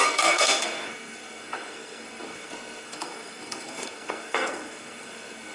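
Small lab vessels being handled: a quick rapid cluster of clicks and clinks just after the start, the loudest thing here, then a few scattered light taps.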